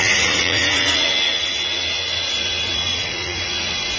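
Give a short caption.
Angle grinder cutting through the steel of a wheel clamp on a car wheel.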